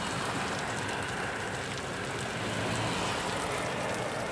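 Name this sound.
rain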